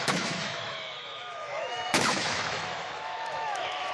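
Fireworks going off: a sharp bang just after the start and one big bang about two seconds in, each followed by a rumbling tail. After the big bang the crowd's voices rise in gliding whoops.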